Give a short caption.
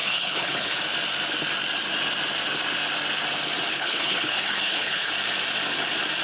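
Homemade mini corn sheller running and shelling cobs fed into its chute, driven by a belt from an electric motor salvaged from a water pump. It runs steadily, with a constant high whine and a few faint clicks.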